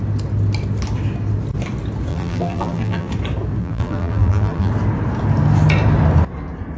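An American bully dog chewing and lip-smacking as it eats, with a run of short wet clicks and a few light clinks of a fork on a ceramic plate; the sound cuts off suddenly about six seconds in.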